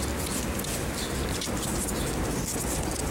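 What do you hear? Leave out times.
Month-old puppies scrabbling in a cardboard box: their claws make many quick, irregular scratches and taps on the box floor, over a low rumble.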